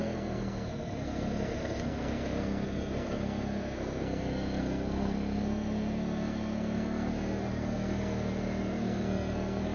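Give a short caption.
CFMoto 500A ATV's single-cylinder engine running while riding.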